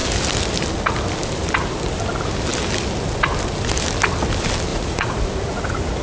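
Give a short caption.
Wild turkey clucking: short, sharp single notes, about seven, spaced irregularly.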